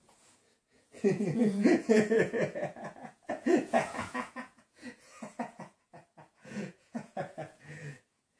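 Laughter starting about a second in, loudest over the next few seconds, then breaking into a run of short, rhythmic vocal sounds.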